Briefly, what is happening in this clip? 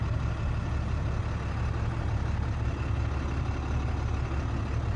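International DT466 turbo diesel six-cylinder engine idling steadily, heard from inside the truck's cab.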